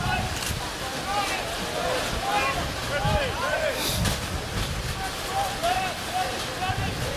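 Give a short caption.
Indistinct shouts and calls from players and coaches across a lacrosse field during play, with a few sharp clicks.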